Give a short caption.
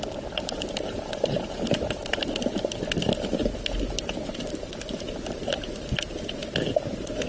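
Water bubbling and trickling steadily, with many small clicks and ticks scattered through it; a few sharper clicks stand out.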